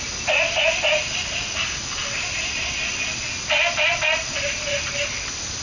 青蛙ㄚ 婆的家, Puli Township - Frog calls
Frog calls
Binaural recordings
Sony PCM D100+ Soundman OKM II